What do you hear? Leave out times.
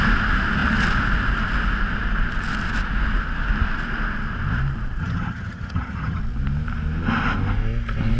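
Car driving on a snowy road: a steady rumble of engine and tyres on packed snow under a constant hiss.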